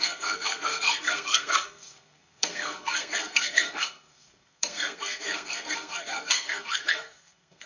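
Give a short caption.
Hand file scraping in quick repeated strokes on the edge of an antique engine's metal crankcase back cover, rounding off its corners. The filing comes in runs broken by three short pauses.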